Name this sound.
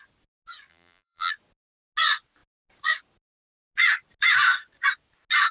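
crow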